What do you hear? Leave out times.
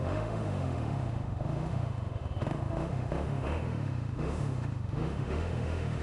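Modified Hero Honda Splendor's single-cylinder four-stroke engine running loud under way, its revs rising again and again as it pulls away and shifts up through the gears.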